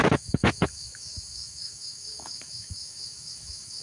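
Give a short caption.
Insects chirring steadily in a high, pulsing drone.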